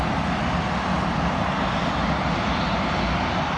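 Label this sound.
jet airliner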